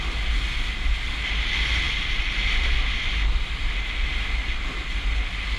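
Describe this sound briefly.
Wind buffeting a helmet or body-mounted action camera's microphone at speed.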